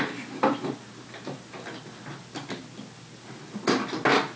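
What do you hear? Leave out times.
Wooden toy trains and track pieces clicking and clattering on a train table as they are handled.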